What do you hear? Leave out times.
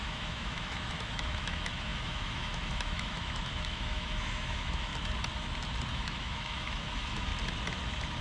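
HO scale model train rolling along the track: a steady running noise with many small rapid clicks of metal wheels on rail.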